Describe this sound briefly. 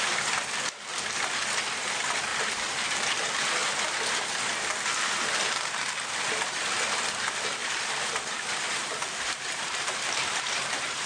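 Many small plastic Lego balls clattering continuously through the modules of a large Lego Great Ball Contraption, a dense, steady rattle of tiny impacts, with the machine's gears turning.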